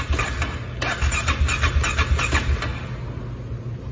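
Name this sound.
ATV engine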